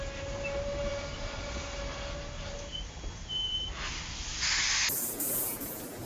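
Norfolk & Western 611 steam train rolling slowly past, its tenders and cars rumbling on the rails with a faint steady wheel squeal. About four and a half seconds in comes a loud burst of steam hiss, then the sound cuts off abruptly into a thinner hiss.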